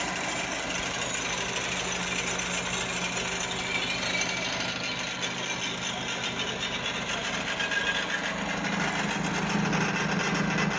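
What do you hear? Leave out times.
Small engine running a belt-driven grinding mill, the CX-1000 chaff cutter's grinder, milling wheat into flour.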